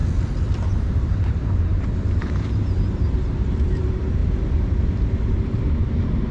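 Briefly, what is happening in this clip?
Outdoor ambience on a walk through a city park: a steady low rumble with faint voices of people passing and scattered short, sharp clicks.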